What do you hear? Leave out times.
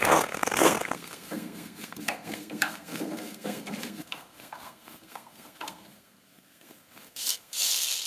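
Rustling of clothing and a hard case being handled.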